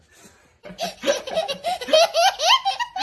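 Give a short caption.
A man laughing.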